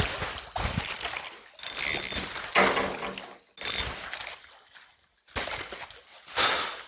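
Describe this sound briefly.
Spinning reel working in short bursts, a run of separate mechanical whirs and clicks with quiet gaps, as a hooked Spanish mackerel is played on a bent rod.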